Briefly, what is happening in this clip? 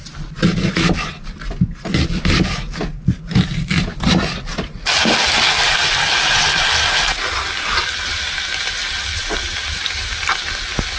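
Diced meat frying in a hot pot on a wood stove.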